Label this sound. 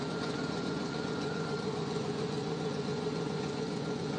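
van engine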